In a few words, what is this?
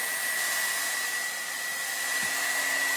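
hair dryer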